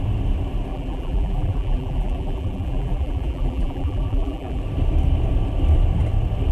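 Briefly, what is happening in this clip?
Passenger train running, a steady low rumble heard from inside the carriage.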